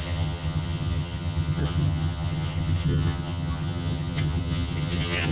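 Crickets chirping steadily in a high, even rhythm, with a soft low thump about two and a half seconds in.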